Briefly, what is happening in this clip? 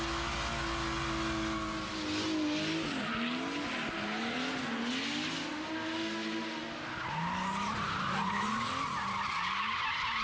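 BMW E46 drift car heard from inside the cabin, its engine revving up and down over and over while the tyres skid and squeal through drifted corners.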